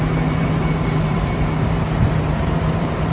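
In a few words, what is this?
road traffic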